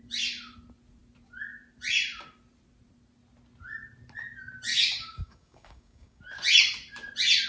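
Pet parrots calling in the morning: four or five loud calls about every two seconds, each a brief whistled note followed by a harsher screech, with the last two close together near the end.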